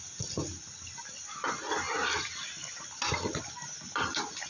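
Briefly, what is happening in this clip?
Spatula knocking and scraping against a kadai as fried potato chunks are lifted out of hot oil: many sharp, irregular clinks over a faint sizzle of frying oil.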